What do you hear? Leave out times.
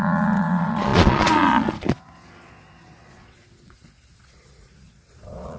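Cattle mooing: two long, deep moos.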